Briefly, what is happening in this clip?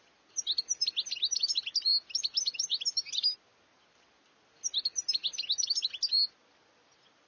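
European goldfinch singing in repeated phrases of rapid, high twittering notes.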